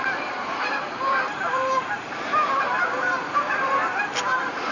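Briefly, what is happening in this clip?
A large flock of geese flying over, honking continuously, with many calls overlapping.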